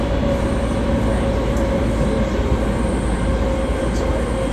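Interior running sound of a JR East 209 series commuter car fitted with MT68 traction motors and GTO-VVVF inverter control: a steady rumble from the wheels and car body, with one held tone that does not rise or fall.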